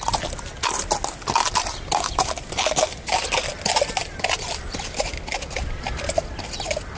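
Horse hooves walking on dry, crunchy ground: irregular crunches and clicks over a steady hiss, cutting off shortly before the end.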